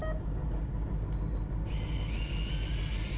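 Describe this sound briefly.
Fishing boat's engine running with a steady low rumble.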